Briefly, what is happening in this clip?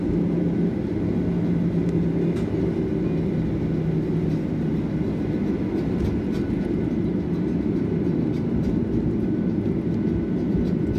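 Steady low rumble inside the cabin of a Boeing 737-800 taxiing, with its CFM56 turbofan engines running at taxi power.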